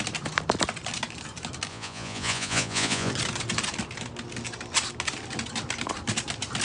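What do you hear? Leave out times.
Chihuahuas' claws clattering and scratching on a wire pen as they jump up at it: a rapid, irregular run of clicks.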